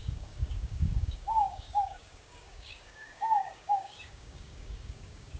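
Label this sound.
bird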